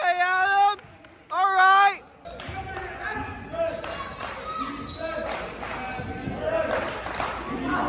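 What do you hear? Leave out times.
Basketball game in a large gym: a ball bouncing on the hardwood court amid shouts and chatter from players and spectators.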